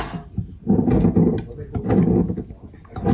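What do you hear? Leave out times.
Large kitchen knife cutting a hard block of cocoa butter on a glass cutting board, with several sharp knocks of the blade against the glass.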